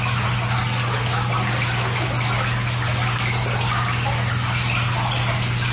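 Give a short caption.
Water pouring steadily into a koi pond, churning and splashing at the surface, over a low steady hum.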